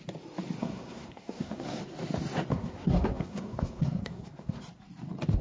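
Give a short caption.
Cardboard rustling and scraping as a cat moves about with its paws in a cardboard box.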